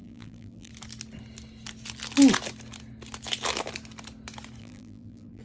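Magic: The Gathering trading cards being handled and flipped through by hand, an irregular papery rustling and crinkling in several bursts over a steady low hum. A man's short "Ooh" comes midway.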